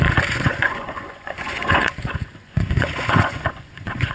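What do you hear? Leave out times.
Brush and briar canes scraping and crackling against a hunter's clothing and the camera as he pushes through a thicket, with footsteps in dry leaves.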